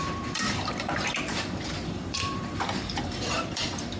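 Boiled tomatillos scooped with a slotted spoon from a steel pot of hot water and dropped into a glass blender jar: about five separate soft knocks and clinks, two with a brief ring, amid dripping water.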